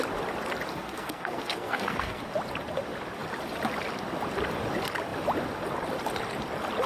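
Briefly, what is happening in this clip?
Water rushing and splashing around a canoe being paddled on the sea, with many short irregular splashes over a steady wash and some wind on the microphone.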